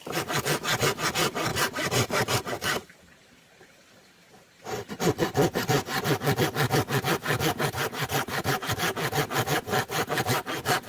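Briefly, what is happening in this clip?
Hand saw cutting across a green bamboo pole in quick back-and-forth strokes: a short run.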